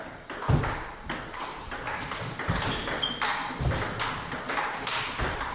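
Table tennis rally: the celluloid ball clicking quickly back and forth off the rubber paddles and the table, a few strokes a second. A few heavier low thumps, the loudest about half a second in and near the end, come from the players' feet on the wooden floor.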